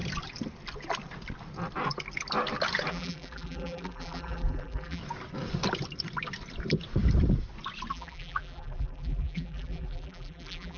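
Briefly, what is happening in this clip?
Water splashing and trickling with irregular knocks as fish from a fish trap are handled in a boat.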